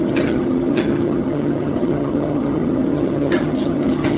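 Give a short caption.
A steady low drone throughout, with a few short crisp crackles and rustles of gloved hands handling lavash and vegetables as a wrap is assembled and rolled.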